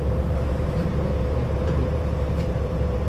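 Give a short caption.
Cabin sound of a New Flyer XD60 diesel articulated bus under way: the engine and driveline drone steadily, with a whine that drops early on, holds level while the bus cruises or waits.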